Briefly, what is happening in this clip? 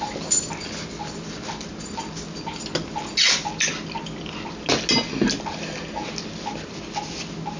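Forks tapping and scraping on china plates, with chewing, as people eat at a table: scattered short clicks and clinks, a few louder ones, over a steady low hum.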